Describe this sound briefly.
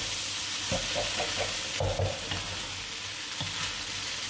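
Rice vermicelli stir-frying in a wok with a wooden spatula: a steady sizzle under repeated scraping and tossing strokes.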